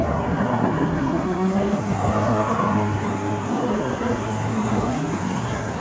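Road traffic with a car accelerating: its engine note climbs steadily, dips about two and a half seconds in, then fades under the steady traffic noise.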